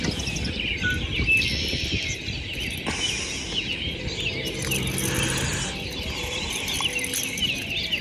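Many birds singing at once: overlapping short chirps and trills, over a low rumble.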